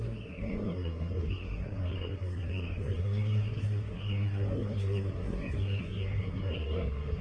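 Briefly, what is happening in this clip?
Birds chirping in quick, repeated short calls throughout, over a steady low hum.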